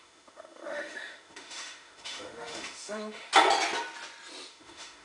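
A table knife scrapes and clinks against a glass Pyrex baking dish as it is drawn through the pudding cake to finish the cuts. The loudest scrape is brief and comes a little past the middle. Short murmured voice sounds come in between.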